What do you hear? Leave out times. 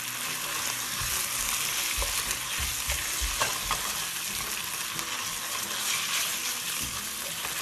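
Cornstarch-coated chicken pieces frying in hot oil with onions and garlic, a steady sizzle as they are stirred and turned with a spatula.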